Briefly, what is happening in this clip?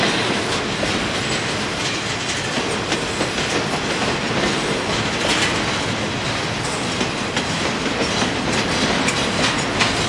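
Double-stack intermodal well cars rolling past: a steady rumble of steel wheels on rail, with rhythmic clicking as the wheels cross rail joints.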